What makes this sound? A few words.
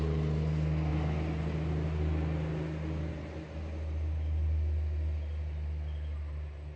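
engine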